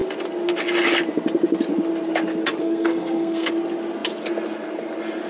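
Spin mop being worked over a vinyl-plank floor: scattered light taps and knocks, with a short rattle about a second in. A steady hum runs underneath.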